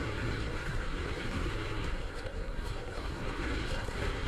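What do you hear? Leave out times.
Hero Xpulse 200 4V motorcycle's single-cylinder engine running under way off-road. The engine pitch rises and falls with the throttle, over clatter and scraping from the rough trail.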